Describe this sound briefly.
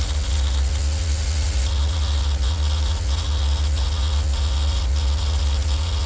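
Hard disk drives running inside a desktop computer case: a steady low hum with a hiss over it that shifts in level a few times.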